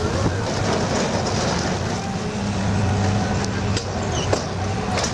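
Tracked pile-drilling rig built on a Liebherr excavator base, running steadily with its diesel engine droning and a wavering higher tone over it. There are a few sharp metal knocks in the last two seconds.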